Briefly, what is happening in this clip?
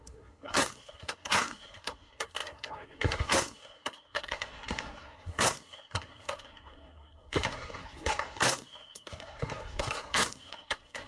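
Suppressed rifles firing on a range.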